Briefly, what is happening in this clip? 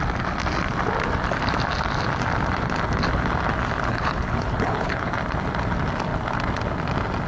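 Cream sauce simmering in a large pan on a portable gas stove, a faint dense crackle of many small pops.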